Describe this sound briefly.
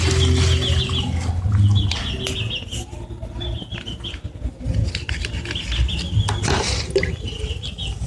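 Scattered clinks and knocks of a spoon and a plastic pitcher being handled, with short chirps of birds coming again and again in the background.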